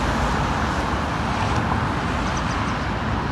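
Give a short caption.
Steady city traffic noise: a low, even rumble of road traffic.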